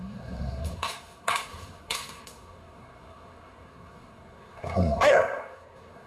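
A golden retriever barks once, loudly, about five seconds in, the bark dropping in pitch. Before it come a low rumble and three short, sharp sounds.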